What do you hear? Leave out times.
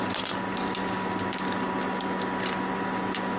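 A few scattered light clicks and taps of plastic as the cover and cassette door of a Sony WM-EX512 Walkman are handled and fitted back on, over a steady faint hum.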